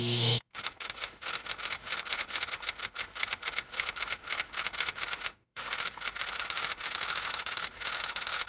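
A steady motorcycle engine note cuts off about half a second in, then rapid, irregular clicking like keys being typed, broken by a short gap about halfway through.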